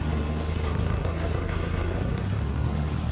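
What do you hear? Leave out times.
Old farm tractor engines running steadily. First comes the close, even drone of the Minneapolis-Moline tractor carrying the camera as it drives along the road.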